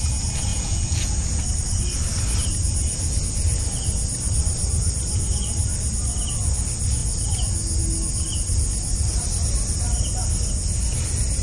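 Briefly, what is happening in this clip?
Steady high-pitched chorus of crickets and other night insects.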